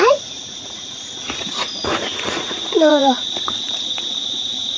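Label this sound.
insect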